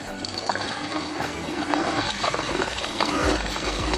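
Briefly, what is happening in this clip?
Homemade cardboard racing-game mechanism spinning, its arms turning over the cardboard track: a steady, loud scraping whir.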